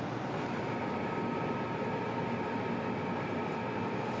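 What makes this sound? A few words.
mechanical noise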